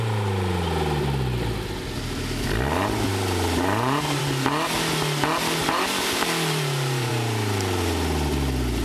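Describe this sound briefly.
A 1992 Toyota MR2 Turbo's stroked turbocharged four-cylinder, heard through a 3-inch dual stainless Berk exhaust, revving up and down over and over.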